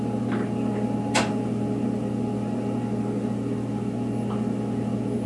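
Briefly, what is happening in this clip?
Kitchen room tone with a steady low hum, broken by a few sharp clicks and knocks of small containers being handled on the counter.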